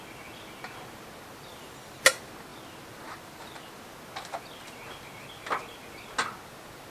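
A few sharp clicks and knocks as a coiled rubber air hose and its metal fittings are handled, the sharpest about two seconds in, with scattered lighter knocks later.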